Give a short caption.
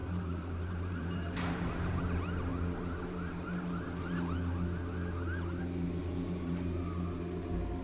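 Several sirens sounding at once: slow wails rising and falling in pitch overlap with rapid yelping sweeps, over a steady low hum.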